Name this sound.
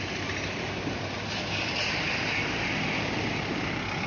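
vehicle horn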